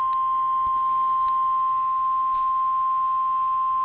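NOAA Weather Radio 1050 Hz warning alarm tone: a single loud, steady, high beep. It signals that a warning broadcast, here a severe thunderstorm warning, is about to follow.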